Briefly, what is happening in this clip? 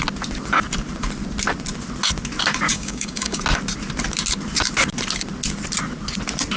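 Light, irregular clicks and scrapes of a hand tool working old battery adhesive strips off the inside of a 2017 MacBook Pro's aluminium case.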